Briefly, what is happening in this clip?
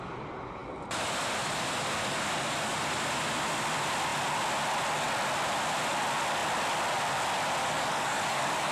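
Twin Rolls-Royce Avon turbojets of an English Electric Lightning running.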